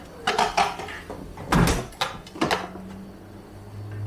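Rummaging in a refrigerator: a series of knocks and clunks as a plastic container is taken out and the refrigerator door is shut, the loudest clunk about two seconds in.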